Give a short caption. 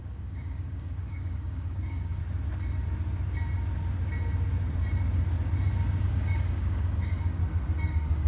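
GE C40-9W diesel locomotive approaching, sounding its air horn in a grade-crossing pattern.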